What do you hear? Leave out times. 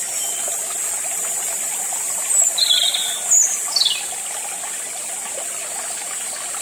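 Outdoor ambience of birds calling in short, scattered chirps, some falling sharply in pitch, over a steady high insect drone.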